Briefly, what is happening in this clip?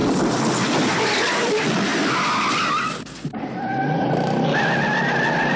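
Movie car-chase soundtrack: V8 cars revving hard with tyres squealing and skidding on pavement.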